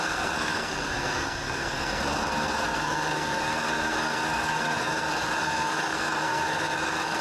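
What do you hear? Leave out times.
Honda Odyssey FL350R buggy's single-cylinder four-stroke engine running under way, its pitch rising and falling again and again as the throttle is worked.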